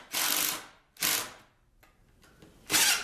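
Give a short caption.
Cordless impact driver driving screws through a plywood crosscut-sled fence into its base, in three runs of short bursts with quiet pauses between.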